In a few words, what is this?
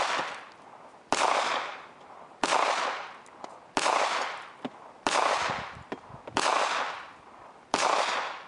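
gunshot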